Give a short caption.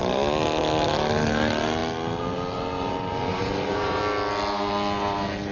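Radio-controlled aerobatic airplanes flying, their motors and propellers running with the pitch rising and falling again and again as they are flown through 3D aerobatics.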